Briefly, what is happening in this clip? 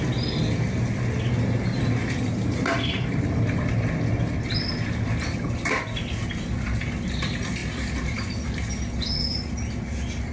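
Caged canaries chirping, with short calls scattered throughout. Several sharp clicks or knocks stand out above them, and a steady low hum runs underneath.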